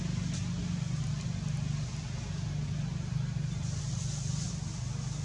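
An engine running steadily nearby, a low, even hum.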